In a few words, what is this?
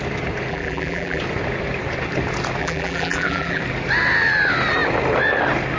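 bird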